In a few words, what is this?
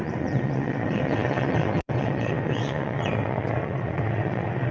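helicopter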